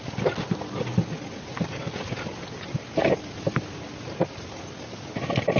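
Hands packing minced liver-and-chicken stuffing into raw chicken skin on a wooden cutting board: soft, irregular pats and taps, a few spread out and a small cluster near the end.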